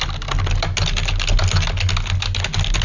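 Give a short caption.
Computer keyboard typing: a rapid run of key clicks.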